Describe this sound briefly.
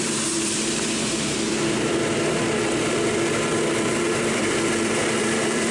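Claas Jaguar 965 forage harvester chopping maize: the steady drone of its engine and cutting and blowing gear, together with a Fendt tractor running close alongside.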